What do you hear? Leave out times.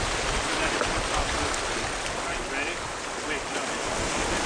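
Small waves breaking and washing over rocky shoreline, with wind buffeting the microphone.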